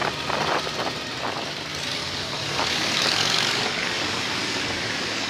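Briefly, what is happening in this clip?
Motorcycle engines running at low speed as a group of cruiser motorcycles rides together, heard from one of the bikes.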